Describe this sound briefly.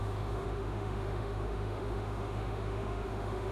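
Swaraj 744 XT tractor's three-cylinder diesel engine running hard under heavy load, pulling a fully loaded soil trolley with enough strain to lift its front wheels.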